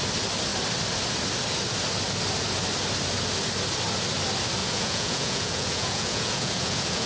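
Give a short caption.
Small waterfall on Multnomah Creek pouring over rock into a pool: a steady, even rush of falling water that never changes.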